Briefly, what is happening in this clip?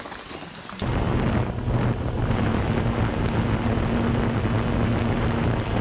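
Steady aircraft engine and wind noise, a dense rush with a low, even hum.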